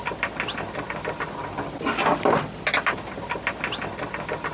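Fast-forwarded sound of a screwdriver being worked on a wooden bird box's centre panel: rapid, high, squeaky clicks and scrapes in irregular clusters.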